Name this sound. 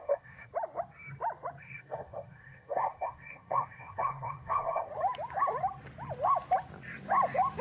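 animal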